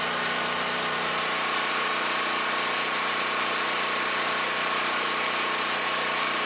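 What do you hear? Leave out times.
The 13 hp engine of a Yamakoyo SH7000DXE generator runs on natural gas under heavy load from two hair dryers on full.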